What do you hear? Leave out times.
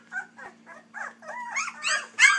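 A litter of three-week-old Labrador puppies crying, many short high-pitched calls overlapping.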